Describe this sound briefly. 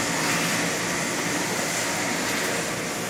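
Steady room noise inside an ice-cream shop, an even rumble and hiss.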